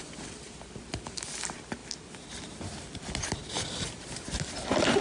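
Soft fabric rustling and small scratchy clicks as a tabby kitten burrows its face into a cotton blanket, with a louder flurry of rustling about four and a half seconds in.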